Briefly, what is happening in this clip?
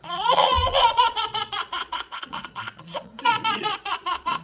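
A girl of about one year laughing hard.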